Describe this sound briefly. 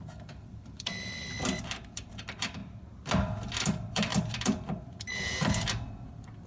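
Hands and tools working at a refrigeration compressor's electrical mount to remove a 3-in-1 relay, start capacitor and overload unit.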